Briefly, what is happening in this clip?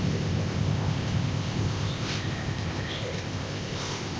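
Road traffic.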